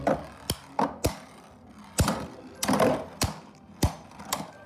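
Two Beyblade Burst spinning tops, Command Dragon D5 and Eclipse Genesis, battling in a plastic stadium: about a dozen sharp, irregular clacks as they collide.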